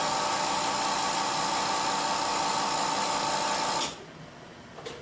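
110-volt electric purge pump running steadily, then cutting off suddenly with a click about four seconds in, at the end of its purge cycle.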